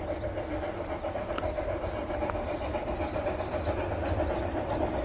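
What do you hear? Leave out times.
Corris Railway No. 7, a narrow-gauge steam tank locomotive, running along the line with its coaches: a steady rumble of wheels on rail that grows a little louder as the train draws nearer.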